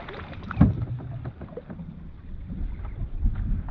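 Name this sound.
fish splashing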